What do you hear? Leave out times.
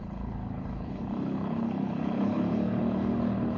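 Small Suzuki gas outboard motor running steadily at speed, pushing a kayak through the water with a hiss of water alongside.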